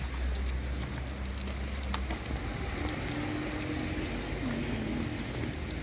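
Steady rain falling on wet pavement, an even hiss with a low rumble underneath.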